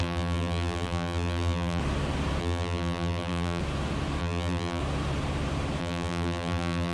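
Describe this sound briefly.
A Cessna 150's four-cylinder Continental O-200 engine drones steadily in the cockpit in flight, with a constant rush of air.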